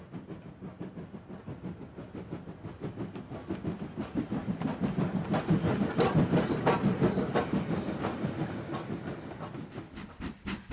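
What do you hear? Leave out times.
Steam locomotive sound on a model railway: a swelling hiss of steam that peaks and fades.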